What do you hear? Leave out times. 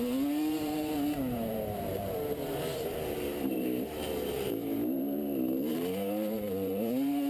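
1989 Honda CR250R's two-stroke single-cylinder engine, heard from the rider's helmet, revving up and down again and again as the throttle is opened and chopped through the corners and straights of a dirt motocross track.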